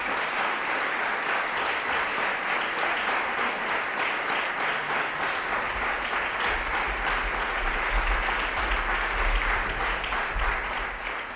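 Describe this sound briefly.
Audience applauding.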